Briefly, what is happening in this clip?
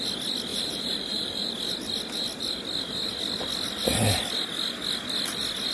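Crickets chirping in a steady, high, continuous trill.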